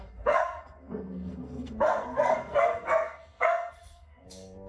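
A puppy barking: a single bark, then a quick run of about four yappy barks a second and a half later.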